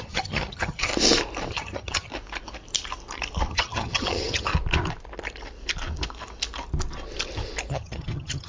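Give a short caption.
A person chewing and biting crispy deep-fried pork belly (lechon kawali) close to the microphone, with many quick, sharp crunches.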